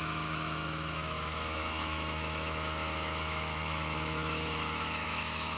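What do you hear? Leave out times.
Small gas engine of a hedge trimmer running steadily at a constant speed while the bushes are cut.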